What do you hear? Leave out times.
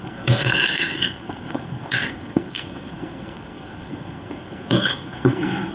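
A metal spoon clinking and scraping against a plate of food in a string of sharp, separate knocks.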